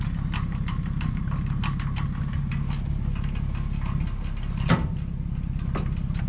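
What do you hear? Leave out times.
Pickup truck engine idling steadily, under the clicks and squeaks of a boat trailer's tongue jack being hand-cranked to lift the coupler off the hitch ball.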